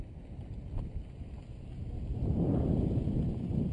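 Wind buffeting the camera microphone: a low, noisy rumble that swells into a stronger gust about halfway through and eases near the end.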